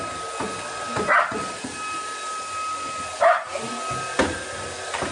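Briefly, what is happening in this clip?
Shark EVOPOWER cordless stick vacuum switching on.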